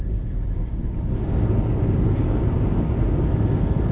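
Jet airliner engines at takeoff power heard from inside the cabin: a loud, steady low rumble with a faint steady whine above it, growing fuller about one and a half seconds in.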